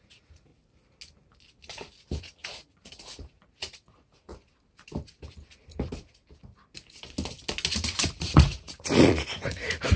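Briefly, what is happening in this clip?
German Shorthaired Pointer scrabbling and tugging at a rope toy on a hard floor: claws clicking and skidding, with scuffles and knocks.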